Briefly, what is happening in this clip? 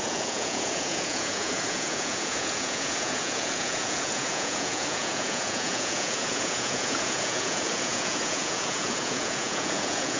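Small mountain stream cascading over mossy rocks: a steady rush of running water, growing slightly louder as it gets closer.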